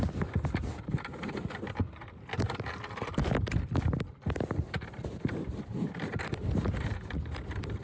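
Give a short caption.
Muffled rubbing, knocking and scraping of a covered phone microphone: close handling noise, loud and irregular throughout.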